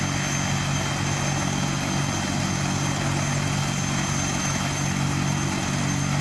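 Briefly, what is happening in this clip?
Two Army Air Corps Apache AH1 attack helicopters running on the ground, their twin turboshaft engines and rotors making a steady deep hum under a high, steady turbine whine.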